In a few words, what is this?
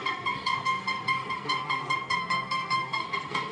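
drone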